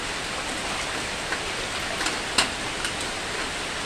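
Light rain falling on a river's surface: a steady hiss with a few scattered sharp ticks, the clearest about two seconds in and again near the end.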